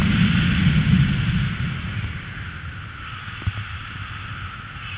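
Rushing air from paraglider flight buffeting the camera's microphone. It is a steady windy rumble that is loudest for the first two seconds, then eases.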